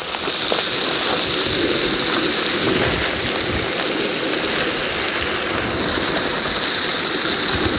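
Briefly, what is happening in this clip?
Meat, vegetables and rice frying in a large plough-disc paella pan.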